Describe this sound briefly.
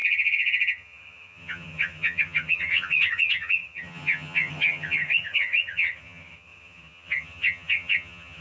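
Female yellow-vented bulbul (trucukan) in breeding condition calling for a male.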